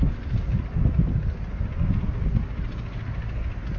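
Wind buffeting the microphone: a low, uneven rumble that swells and dips.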